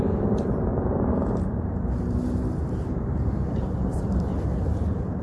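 Steady low background rumble with a faint hum, the kind distant road traffic makes.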